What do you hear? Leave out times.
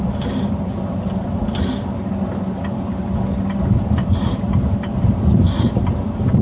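Aquarius 21 sailboat moving slowly under mainsail in a light breeze.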